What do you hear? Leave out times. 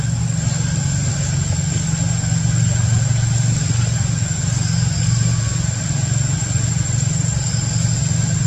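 Outdoor background: a steady low rumble like distant engines.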